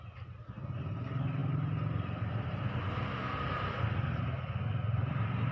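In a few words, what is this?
motor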